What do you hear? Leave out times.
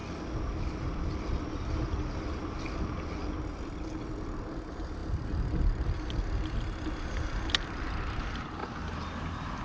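Riding a bicycle over cracked asphalt: wind buffeting the microphone over the rumble of the tyres on the rough road surface, with a single sharp click late on.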